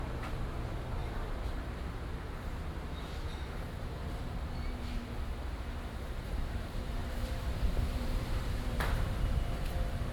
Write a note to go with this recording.
Old traditional market, Walking on the first floor of the old market